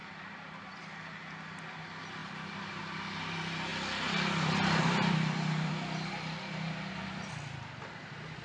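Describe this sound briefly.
Roadside traffic.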